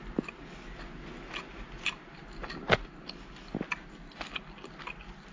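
A person eating close to the microphone: quiet chewing with scattered small clicks and taps. The loudest is a sharp click about two and a half seconds in.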